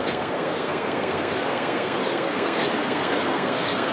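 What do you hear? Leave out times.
Steady wind noise rushing through the garden, with frequent short, high chirps and calls from small birds scattered over it.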